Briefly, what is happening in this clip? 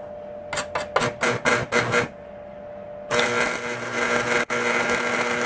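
Household 100 V AC stick welder: under a steady transformer hum, the flux-coated electrode is tapped on the steel plate in a quick run of sharp clicks to strike the arc at low voltage.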